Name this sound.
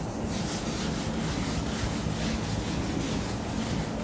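writing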